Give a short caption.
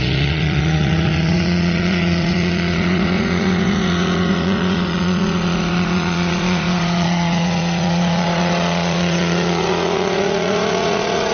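Three-engine garden pulling tractor running at full throttle as it pulls a sled down the track.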